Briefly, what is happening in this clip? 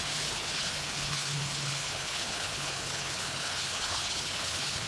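Mantis shrimp deep-frying in a wire basket in a wok of hot oil.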